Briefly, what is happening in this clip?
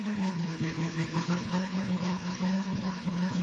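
Small pickup truck's engine labouring at high, steady revs as it climbs a slippery mud track, over a crackle of many small clicks.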